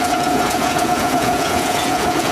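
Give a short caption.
XGJ850 vertical-die centrifugal pellet mill running steadily while pressing bamboo sawdust into pellets: a constant loud mechanical din with a steady whine.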